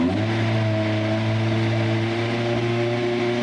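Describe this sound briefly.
Formula Renault 2.0 racing car's two-litre four-cylinder engine running during warm-up: a steady idle.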